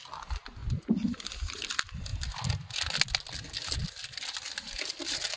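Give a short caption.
Plastic packaging crinkling and tearing as it is opened by gloved hands, a dense run of small crackles that keeps going with short pauses.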